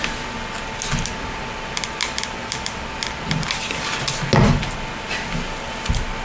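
Light clicks and taps of a hot glue gun and wooden clothespin being handled on a wooden tabletop, with one loud knock about four and a half seconds in as the glue gun is set down. A faint steady whine runs underneath.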